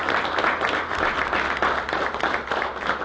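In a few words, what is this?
applause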